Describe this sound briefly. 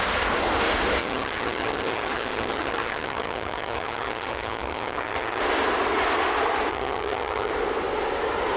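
Airbus A380-800 airliner's four jet engines on the landing rollout just after touchdown.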